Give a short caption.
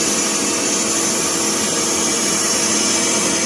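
Homebuilt CNC router milling aluminium plate.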